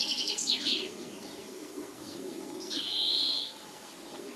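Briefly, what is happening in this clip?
Wild bees buzzing around flowers in a steady, wavering drone.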